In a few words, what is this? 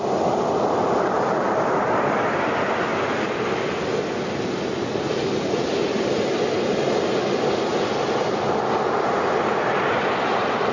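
ocean waves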